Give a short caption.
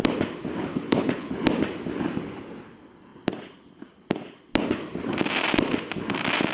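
Night Star King Kong 78-shot compound barrage cake firing: a rapid run of shots launching and bursting, over a fizzing crackle, in several volleys with brief lulls between them.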